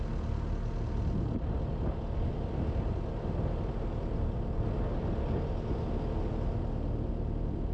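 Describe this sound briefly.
Cat skid steer's diesel engine idling steadily at low idle, a continuous low rumble with a faint steady hum.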